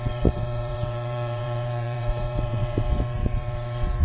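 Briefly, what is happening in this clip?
Electric hair clippers running with a steady buzz while shaving a cat's matted coat.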